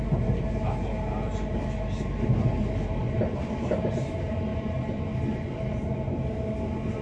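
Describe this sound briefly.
Passenger train running along the line, heard from inside the carriage.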